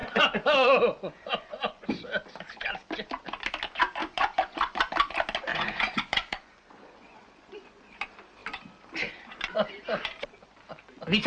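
Two men laughing heartily, their laughter dying down to quieter chuckles and murmurs in the second half.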